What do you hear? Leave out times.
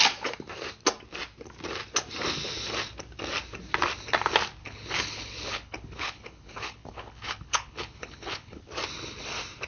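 A person chewing and crunching raw fruit and vegetables, bite after bite of short, sharp crunches.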